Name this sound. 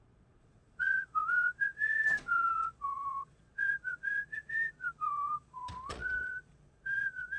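whistling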